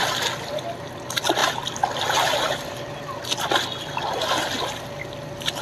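River water splashing and sloshing in uneven bursts as people bathe at the water's edge.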